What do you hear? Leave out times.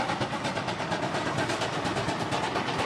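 Steam-hauled passenger train approaching and passing, the locomotive working and the coaches' wheels running on the rails.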